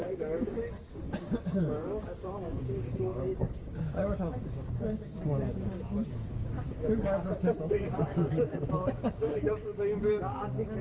Recorded onto a Marantz PMD661 using its shitty internal mics.